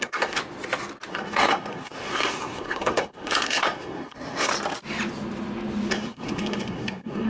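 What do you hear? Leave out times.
Handling of a speaker's plastic packaging: irregular crackles, clicks and taps of a clear plastic clamshell being turned over in the hands, with a few sharper loud clicks.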